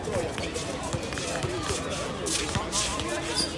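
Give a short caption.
Basketball bouncing on a hard outdoor court during a game.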